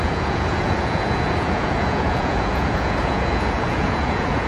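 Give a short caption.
Steady outdoor city background noise: an even hiss and low rumble with no distinct events, and a faint high steady tone above it.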